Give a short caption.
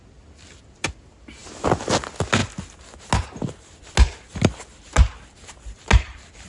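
Hatchet chopping into a dry wooden branch.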